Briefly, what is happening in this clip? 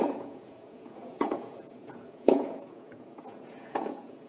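Tennis rallies on a clay court.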